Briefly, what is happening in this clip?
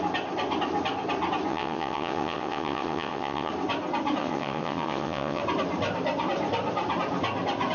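Körting stationary diesel engine with air-blast fuel injection, running steadily with a fast, even beat of knocks.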